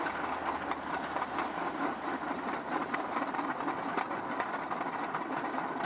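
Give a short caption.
Steady rolling noise of a bicycle-based rail draisine's wheels running along steel rails.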